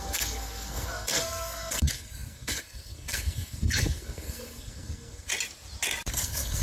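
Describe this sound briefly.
Metal hoe blade chopping and scraping dry soil in repeated irregular strokes.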